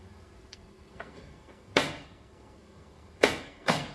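A few sharp clicks or knocks, each dying away quickly: faint ticks in the first half, a loud one about halfway through and two more near the end.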